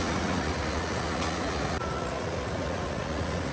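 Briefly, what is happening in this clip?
Steady running noise of steel rolling-mill machinery, the rolling stands and their drive motors working as a hot bar passes through.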